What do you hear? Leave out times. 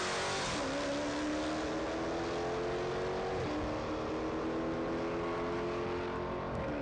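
Dodge Challenger drag car idling at the starting line with a low rumble.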